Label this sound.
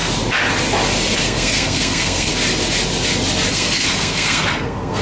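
whiteboard eraser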